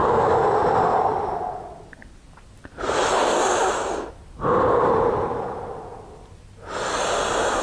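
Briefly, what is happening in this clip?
A man's slow, deep, audible breathing, paced through a held stretch.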